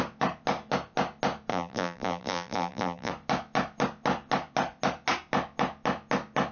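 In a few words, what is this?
practice pad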